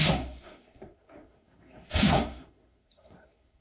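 Alaskan Malamute sneezing twice, about two seconds apart, each a sharp burst that trails off quickly. The owner has been told these sneezes are a sign of playfulness.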